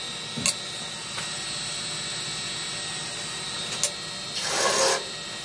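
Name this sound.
wood lathe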